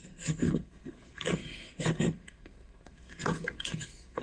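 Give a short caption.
Small metal scraper working over the metal frame and wood of an old slide-projector slide holder in short, irregular scraping strokes, with clicks of metal on wood between them.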